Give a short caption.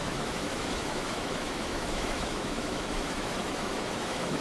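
Heavy rain pouring steadily.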